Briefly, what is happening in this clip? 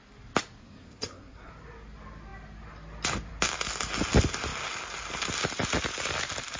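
Stick (MMA) welding arc at 70 amps with a 3 mm electrode on a steel strip. A few sharp separate cracks as the arc is struck.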